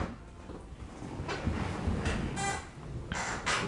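Movement and handling noises: several short scuffs and rustles as a person shifts about in a leather desk chair.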